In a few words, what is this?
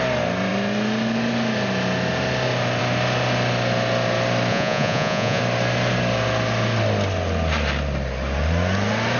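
car engine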